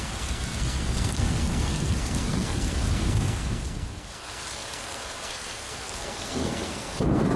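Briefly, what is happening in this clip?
Heavy rain falling steadily in a thunderstorm.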